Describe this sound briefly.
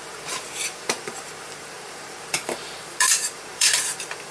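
Scattered clinks and knocks of long cooking chopsticks against an aluminium saucepan.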